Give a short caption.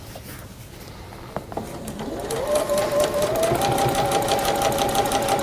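Juki sewing machine stitching.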